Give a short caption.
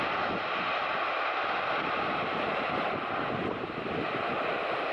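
Boeing 747-400F's four jet engines running in heavy reverse thrust on the landing roll, a loud, dense, steady rumble.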